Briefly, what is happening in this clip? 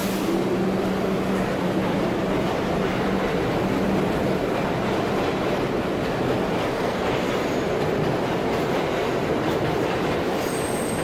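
Kawasaki R62 subway train pulling out of an underground station and accelerating past.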